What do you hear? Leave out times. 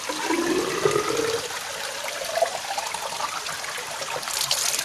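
Small creek running: a steady hiss of flowing water.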